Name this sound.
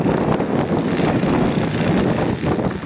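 wind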